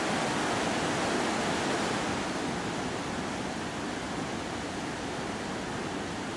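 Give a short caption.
Waterfall on a mountain stream.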